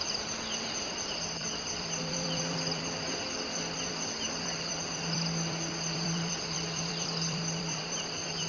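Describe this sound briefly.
A steady chorus of chirping insects, several trilling at different pitches, over an even background hiss. Faint low humming notes come and go.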